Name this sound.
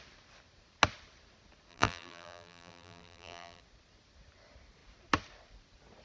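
wood chopping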